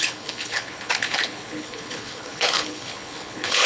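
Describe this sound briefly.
Irregular clicks, taps and rattles of small hardware being handled while picking out a replacement faucet washer of the right size.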